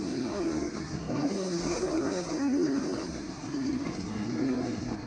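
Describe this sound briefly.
2019 Suzuki RM-Z250 single-cylinder four-stroke motocross bike under way on a dirt track, its engine revving up and down again and again as the rider opens and rolls off the throttle.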